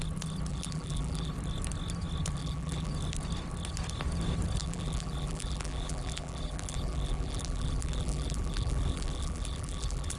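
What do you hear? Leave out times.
Campfire crackling with scattered sharp pops, over a steady chorus of crickets chirping in an even rhythm and a low rumble.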